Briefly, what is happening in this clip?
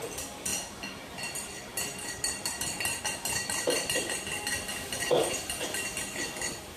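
Irregular clinks and knocks of hard objects being handled.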